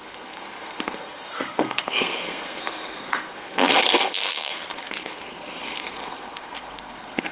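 Fingers pressing an M10 steel bolt into the glue-filled hex recess of a 3D-printed plastic knob: faint clicks and handling, then a short burst of several pulses about three and a half seconds in as the glue is squeezed.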